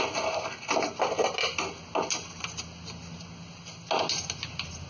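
Scattered, irregular light metal clicks and clinks as a transmission pan bolt is worked with hand tools, with a sharper click about three and a half seconds in. The bolt will not thread in because its hole has been cross-threaded.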